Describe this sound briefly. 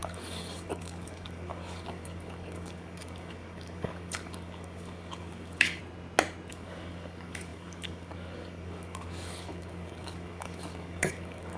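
Close-up chewing and biting of spicy noodles, with sharp clicks of cutlery against the plate and bowl now and then, over a steady low hum.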